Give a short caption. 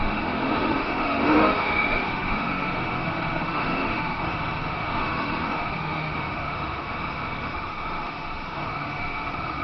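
Dirt bike engine running along a dirt trail, its revs rising and falling with the throttle.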